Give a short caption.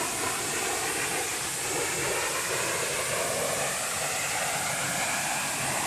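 Armadillo Aerospace mod rocket vehicle's engine firing: a steady rush of exhaust noise.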